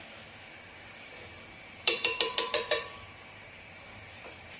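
A metal knife tapped rapidly against the blender jar, about six quick ringing clinks in under a second, a little past one and a half seconds in.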